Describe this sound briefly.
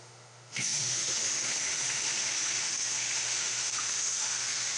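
Eljer Correcto urinal flushed by its lever-handle flushometer valve.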